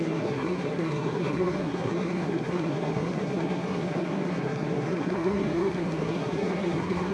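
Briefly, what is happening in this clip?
Farm diesel engine running steadily under load, heard from inside a cab while a combine's unloading auger pours shelled corn into a grain cart. The engine's pitch dips slightly a few times.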